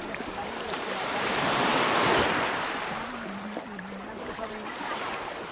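Small Mediterranean wave washing up the fine shingle shoreline, swelling to a peak about one and a half seconds in and then draining back over the gravel. A faint steady hum joins from about halfway.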